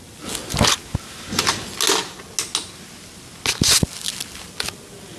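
A loose series of sharp clicks and short rustles, about a dozen scattered over four seconds, over a faint steady background.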